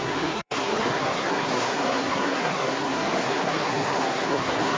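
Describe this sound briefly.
Steady, even rushing noise, like outdoor water or ambience.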